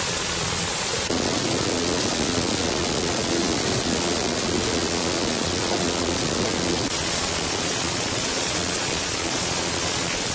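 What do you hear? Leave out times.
Steady rush of water: a small waterfall splashing into a pool and a shallow stream running over pebbles.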